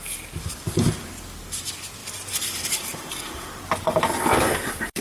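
Handling noise on a workbench: a single thump about a second in as the JBL Go 2 speaker is set down on a silicone repair mat. Near the end comes a cluster of light clicks and rustling as a gloved hand handles a syringe.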